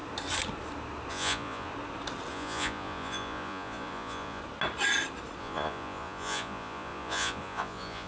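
A Zwilling Twin chef's knife slicing garlic cloves on a wooden cutting board: an uneven series of crisp cuts, about one a second, each ending as the blade knocks the wood. The sharpest, loudest cut comes nearly five seconds in.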